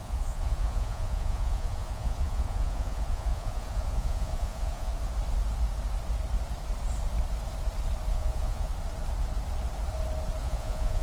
Tempelhofer Feld, Berlin, Deutschland - wind in poplar trees
place revisited
(Sony PCM D50, DPA4060)
Berlin, Germany, 25 October 2014